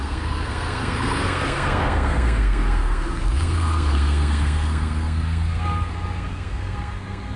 overath, immekepplerteich, small bridge, bells - overath, immekepplerteich, small bridge, bells 02
früher abend, auf brücke über kleinem fluss, wasserplätschern, flugzeugüberflüge (anflugschneise flghf köln/ bonn), kirchglocken, strassenverkehr
soundmap nrw - social ambiences - sound in public spaces - in & outdoor nearfield recordings